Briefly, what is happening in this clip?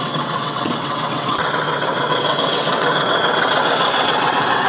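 Model Class 50 diesel locomotive's DCC sound decoder playing diesel engine sound with a turbocharger whistle through its small onboard speaker, along with the rattle of the model's wheels and wagons on the track.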